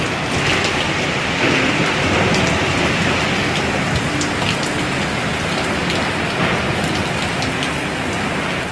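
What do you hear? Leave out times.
Torrential rain pouring onto flat concrete rooftops standing in water: a dense, steady hiss of downpour.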